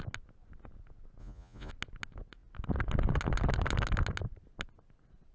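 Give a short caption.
Boots crunching in snow: a run of sharp single crunches.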